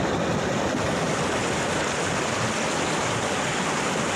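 Small stream's water rushing steadily over a low rocky ledge, a white-water riffle.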